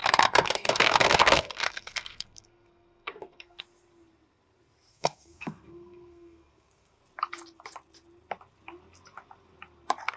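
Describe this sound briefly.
A car tyre crushing plastic toy cars.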